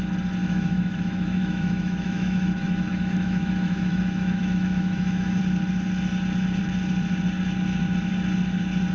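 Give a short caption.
Engine of a 21-foot Chaparral H2O bowrider running steadily while the boat cruises: a constant drone with a strong low hum, over a steady rush of water and wind.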